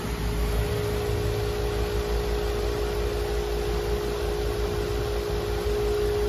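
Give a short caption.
York R22 central air conditioner condenser unit running.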